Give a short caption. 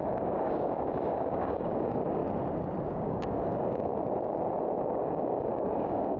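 Steady rush of wind buffeting a helmet camera's microphone, mixed with tyre noise on a dirt trail from a downhill mountain bike ridden at speed.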